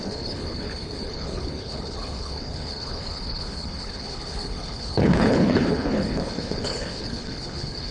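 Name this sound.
fireworks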